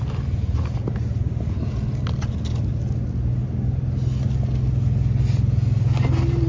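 A steady low hum under faint scattered rustles and small clicks of hands handling a plastic bag, a cutting and loose soil. A short tone drops in pitch near the end.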